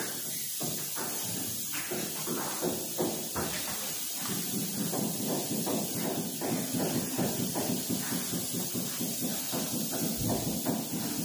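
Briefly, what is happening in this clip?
Footsteps and rustling from a hand-held phone as someone walks through the rooms, irregular soft knocks over a steady hiss.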